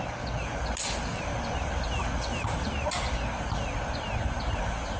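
A basketball bouncing sharply a few times on an outdoor hard court as it is dribbled, the bounces about half a second apart in the middle. Underneath, a bird calls in rapid, repeated short falling chirps.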